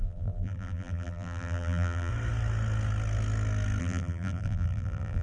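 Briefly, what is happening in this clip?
An ATV engine running under way over a steady low rumble.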